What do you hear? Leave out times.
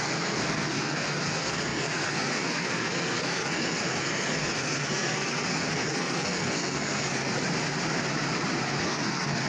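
Waterfall plunging into a rock pool.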